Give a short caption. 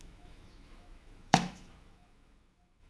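A knife slitting and tearing a plastic courier bag: a run of short crackling rips.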